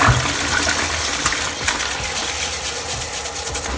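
Toilet flush water rushing into the bowl while a toilet brush is swished and rinsed through it, with a dull knock just after the start; the water noise fades gradually toward a steadier running hiss.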